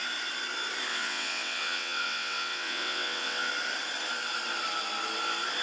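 Black+Decker PowerSeries Extreme cordless stick vacuum running steadily as it is pushed over carpet: the rush of suction with a high motor whine that wavers slightly in pitch.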